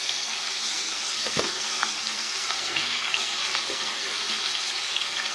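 Chicken pieces frying in hot ghee, a steady, dense sizzle that gets louder right at the start, with a few short knocks as the pieces are stirred.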